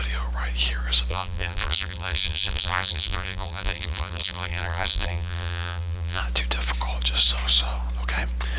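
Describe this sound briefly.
A person's voice, faint and whispery, coming in short broken stretches throughout, over a steady low electrical hum.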